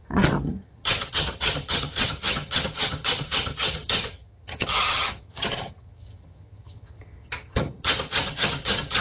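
Type bars of a 1969 Smith Corona Classic 12 manual typewriter striking the platen: one strike, then a quick run of typing at about six keystrokes a second. Midway the carriage-return lever is thrown, with a short rushing noise as the carriage slides back and a knock as it stops. A second run of typing follows near the end.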